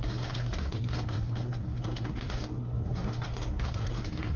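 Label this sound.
plastic card holder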